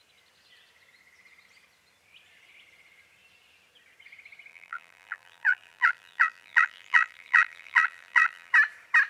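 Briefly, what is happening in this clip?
Turkey yelping.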